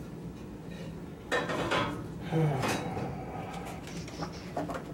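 Light metal clinks and knocks, a few of them between about a second and a half and three seconds in, from parts being handled against a steel pellet smoker, followed by faint rustling.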